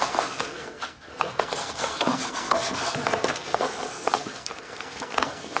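Plastic sheeting rustling and crinkling as it is handled around a wooden frame, with scattered light knocks.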